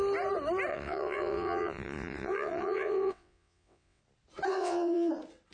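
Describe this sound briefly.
Bloodhound baying: about six short, held howling notes one after another, each starting with an upward swoop.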